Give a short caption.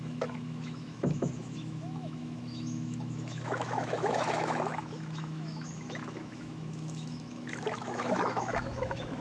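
Canoe paddling: the paddle swishes and splashes through the water in several bursts of strokes.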